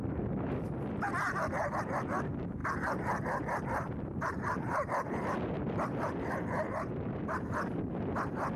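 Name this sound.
dog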